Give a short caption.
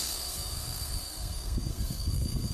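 Radio-controlled Tiger Moth model biplane's motor and propeller, a steady high-pitched whine that dips slightly in pitch and fades as the plane flies away.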